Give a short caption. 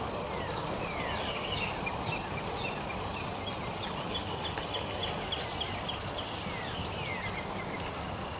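Insects chirring in a steady, high, fast-pulsing drone, with birds chirping and trilling now and then over it.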